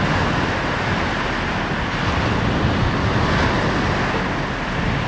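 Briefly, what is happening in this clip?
Waves breaking on a sandy beach.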